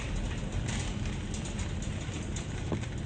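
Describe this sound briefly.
Wire shopping cart rolling over a hard store floor.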